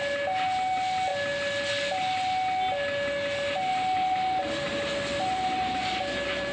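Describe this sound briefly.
Railway level-crossing warning alarm sounding steadily, a high and a low note alternating evenly.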